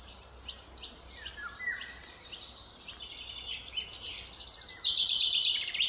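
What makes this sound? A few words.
bird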